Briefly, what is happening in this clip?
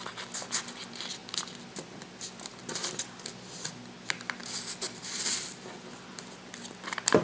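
Origami paper being handled, folded and creased by hand: faint, irregular rustles and crinkles with short sharp taps as the folds are pressed down.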